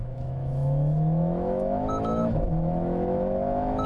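Alpine A110's 1.8-litre turbocharged four-cylinder engine, heard from inside the cabin, revving hard up through a gear. Near the top a shift-up warning chimes two short beeps and a quick upshift drops the revs about two and a half seconds in. It pulls up through the next gear, and the double beep and an upshift come again near the end.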